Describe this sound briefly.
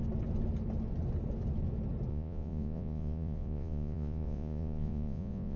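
Truck engine heard from inside the cab, running steadily with a low drone.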